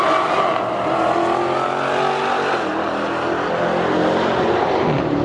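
Dodge Challenger SRT Demon's supercharged V8 at full throttle down a drag strip, its pitch climbing through the gears with an upshift about two and a half seconds in and another near the end.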